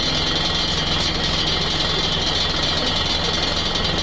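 Scania L113CRL bus's 11-litre diesel engine idling steadily, heard from inside the passenger saloon while the bus stands still, with a steady high-pitched whine over the low engine hum.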